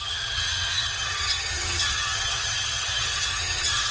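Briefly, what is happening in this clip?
DeWalt cordless circular saw running and cutting into a wooden board, making cuts so the waste can be chiseled out.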